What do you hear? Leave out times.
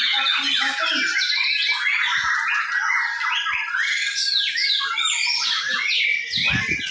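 Several caged white-rumped shamas (murai batu) singing at once in competition: a dense, unbroken tangle of loud, fast whistled and chattering phrases.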